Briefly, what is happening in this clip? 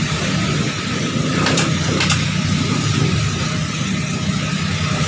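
A motor vehicle engine running steadily.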